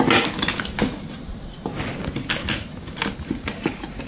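Plastic housing parts of a Nikai steam iron clicking and knocking as they are handled and fitted back together. There is a sharper click a moment in, then scattered lighter taps.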